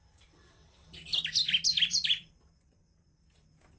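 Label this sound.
prinia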